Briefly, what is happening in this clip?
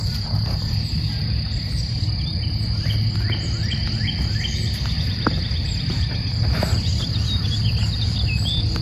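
Insects trilling in one continuous high note over a steady low rumble, with a few faint bird chirps.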